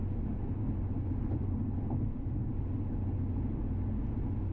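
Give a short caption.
Car driving at a steady pace: a continuous low rumble of engine and road noise, with no notable changes.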